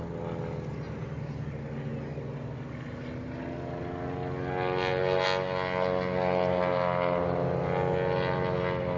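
Several propeller-driven aerobatic planes flying overhead in formation, their engines droning together. They grow louder from about five seconds in, and the engine note shifts in pitch as they pass.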